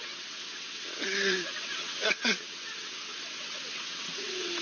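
A group of women laughing and murmuring, with two short loud bursts of laughter close together about two seconds in.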